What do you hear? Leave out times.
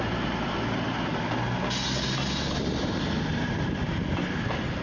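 Virgin Voyager diesel multiple unit passing at a station platform.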